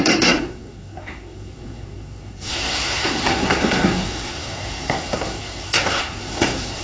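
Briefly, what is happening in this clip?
Food sizzling in a hot pan.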